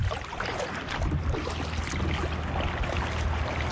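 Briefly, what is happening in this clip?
Double-bladed kayak paddle dipping into calm lake water on alternate sides, stroke after stroke, with splashes and drips from the blades.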